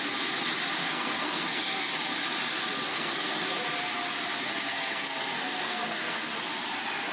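MP89 rubber-tyred Paris Metro train pulling out of the station: a steady rush of running noise with faint whining tones from its traction motors, easing slightly toward the end as the last car passes.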